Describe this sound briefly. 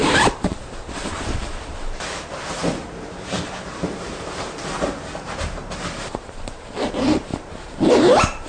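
Cushion cover zipper being zipped, with fabric rustling as pillow inserts are pushed into their covers.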